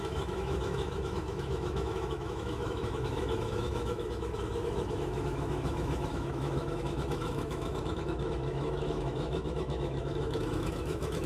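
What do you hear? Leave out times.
Mercury 150 hp two-stroke outboard motor running steadily out of the water on a garden-hose water supply, warming up after a cold start.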